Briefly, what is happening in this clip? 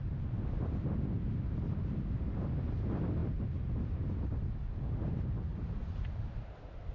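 Wind buffeting the microphone.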